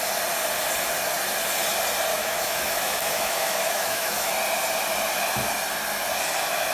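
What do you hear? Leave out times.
Handheld hair dryer running steadily while blow-drying a wig: a constant rush of air with a steady hum.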